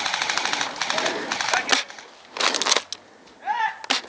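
Airsoft gunfire: a rapid full-auto burst clattering for about two seconds, then four sharp single shots over the next two seconds.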